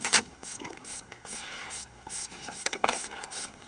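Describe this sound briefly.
Hand shredders scraping across green papaya halves, cutting the flesh into strands: a quick, irregular run of short rasping strokes from more than one shredder at once.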